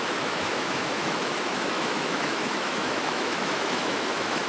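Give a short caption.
Shallow water of the river Steyr flowing over a stony riverbed: a steady, even rush of water with little deep rumble.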